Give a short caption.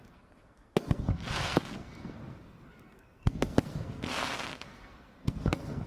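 Fireworks display.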